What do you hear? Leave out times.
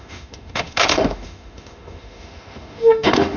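Clicks, knocks and squeaks from an electrical switchboard being handled: the plastic cover swung open and shut and the air-conditioner circuit breaker switched by hand.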